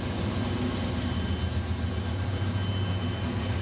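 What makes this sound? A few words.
freight train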